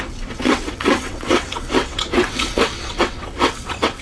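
A person chewing a crunchy sweet ration biscuit spread with strawberry jam, close to the microphone: steady crunches about two and a half times a second.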